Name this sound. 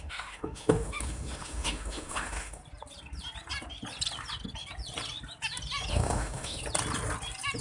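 finch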